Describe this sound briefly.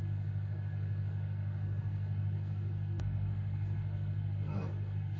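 A steady, low machine hum runs throughout, like a running kitchen appliance or fan.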